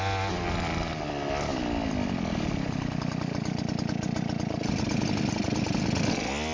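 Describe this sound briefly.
Small two-stroke chainsaw engine driving a home-made mini motorbike, revving up and dropping back over and over as the bike is ridden.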